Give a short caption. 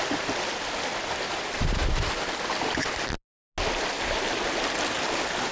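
Shallow rocky stream running steadily over stones.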